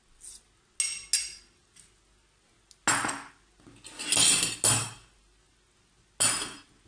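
Tableware being handled on a tabletop: two light clinks of a metal spoon against dishes about half a second in, then four knocks as dishes and a plate are set down and moved on the table.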